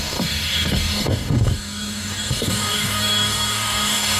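Small electric water pump of a speed controller's cooling loop, whining steadily as it circulates water; the whine grows a little louder near the end. In the first couple of seconds, several sharp knocks and clicks come from hands handling the plastic connectors and wiring.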